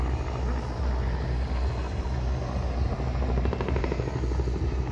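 Helicopter flying past, a steady loud low drone of rotor and engine, with the fast beat of the rotor blades standing out about three and a half seconds in.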